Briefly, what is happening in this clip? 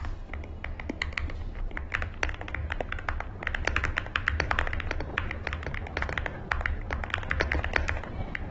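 Typing sound test on an Akko MU01 mechanical keyboard with a walnut wood case, gasket mount, Akko V3 Piano Pro switches and PBT MOA-profile keycaps: a steady, fast stream of keystroke clacks.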